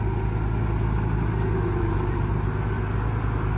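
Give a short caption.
Heavy diesel engines of earthmoving machines, bulldozers and dump trucks, running steadily. The engine note changes abruptly several times.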